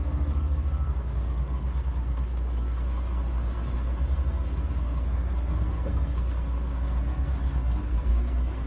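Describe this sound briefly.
Heavy diesel engines of a wheel loader and a dump truck running with a steady low rumble. One engine revs up and down again and again as snow is scooped and dumped into the truck.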